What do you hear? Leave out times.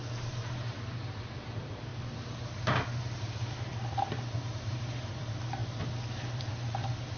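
Diced potatoes sizzling in oil in a nonstick frying pan over a turned-down gas flame, stirred with a plastic spatula.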